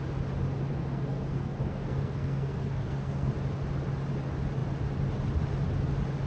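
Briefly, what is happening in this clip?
Honda 90 outboard motor running steadily under way, with wind on the microphone.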